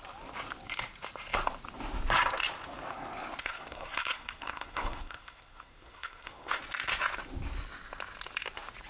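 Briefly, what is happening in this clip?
Scissors snipping through layers of duct tape, with the tape tearing and crinkling as fingers peel it back. Irregular snips and rips come one after another with short pauses between.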